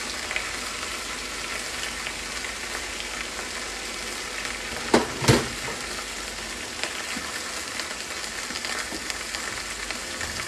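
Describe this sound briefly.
Rump steak sizzling steadily in a hot grill pan, freshly turned over.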